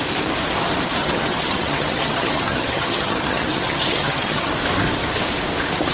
Carrer de Joan Blanques, Barcelona, España - Rain15042020BCNLockdown
Recorded from a window in Barcelona during the COVID-19 lockdown. Raw field recording of rain and some street noises, such as cars and birds. Made using a Zoom H2.